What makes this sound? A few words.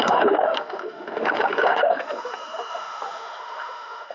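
diver bubbles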